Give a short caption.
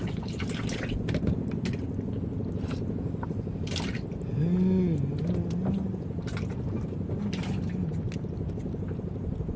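Water lapping and dripping at the side of a small wooden boat as a sardine handline is hauled in by hand, with scattered knocks and splashes over a faint steady hum.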